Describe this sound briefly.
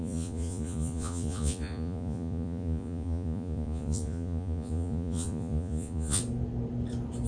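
Small clicks, scrapes and rustles of fingers working a cloth patch along a thin plastic gun-cleaning rod, scattered irregularly over a steady low hum.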